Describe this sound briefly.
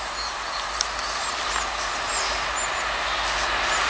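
Two coupled DB Class 425 electric multiple units approaching, running empty: a low rumble and rail noise that grow steadily louder. Birds chirp over it, with a few short sharp chirps or clicks.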